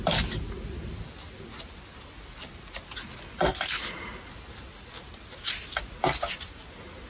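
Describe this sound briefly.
Paper petals and tools being handled on a work table.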